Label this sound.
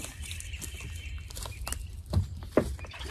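bird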